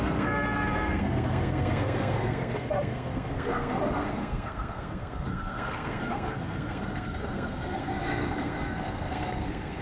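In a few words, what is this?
motorcycle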